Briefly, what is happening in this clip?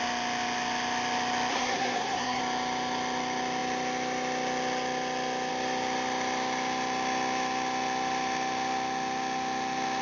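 Homemade iron-core axial flux pulse motor running, its rotor disc spinning.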